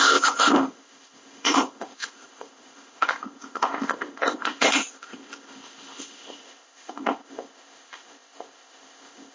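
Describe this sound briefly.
Clicks, knocks and a brief scrape as a 10-inch circular saw blade is handled and set into a wooden sharpening jig on a table saw.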